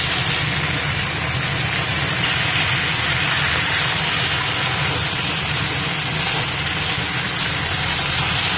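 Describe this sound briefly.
Beef tail pieces sizzling steadily as they are stir-fried in hot oil in a wok, with a few light clicks.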